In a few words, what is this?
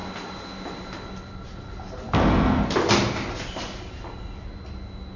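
bang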